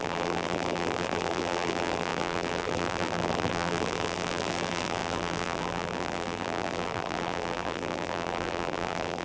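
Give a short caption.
Ocean surf: waves breaking and washing ashore in a continuous rush that swells and eases slowly.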